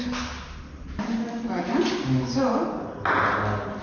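Table tennis ball clicking off paddles and the table in a rally, in a large hall, with voices underneath and a louder burst a little over three seconds in.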